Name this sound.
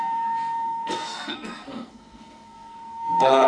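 microphone feedback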